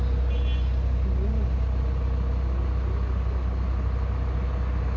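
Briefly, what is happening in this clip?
Motor vehicle engine running with a steady low drone, heard from inside the vehicle.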